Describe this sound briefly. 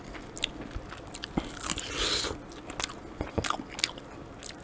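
A chicken wing being bitten and chewed right at the microphone: irregular sharp clicks and crunches of teeth tearing meat off the bone.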